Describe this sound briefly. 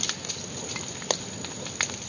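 Burning grass and scrub crackling: scattered, irregular small snaps and pops over a steady low noise, with a couple of brief hisses.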